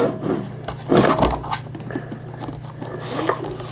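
Handling noises from the small engine's plastic air filter cover being moved and fitted against the engine: light clicks and rattles, with one louder clatter about a second in.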